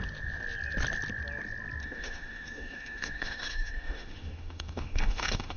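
Metallic jangling and clicking of a spinnerbait's blades and hook, with handling knocks against the kayak, busiest and loudest near the end. A faint steady high whine runs underneath and stops a little before the end.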